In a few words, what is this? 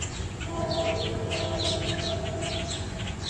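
birds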